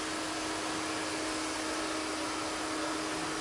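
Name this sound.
blower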